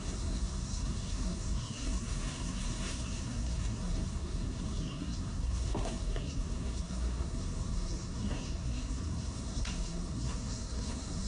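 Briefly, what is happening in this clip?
Summer outdoor ambience: a steady drone of insects over a low rumble.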